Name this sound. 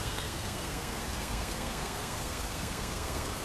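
rain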